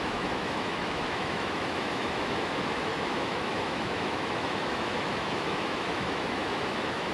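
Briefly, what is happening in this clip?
Whitewater rapids rushing, a steady wash of river noise.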